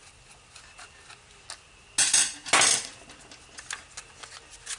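Small clicks and ticks from a screwdriver and the plastic clockspring and steering-column switch assembly of a Jeep Wrangler JK being worked by hand. About one and a half and two and a half seconds in come two loud, brief clattering scrapes as the plastic parts are handled.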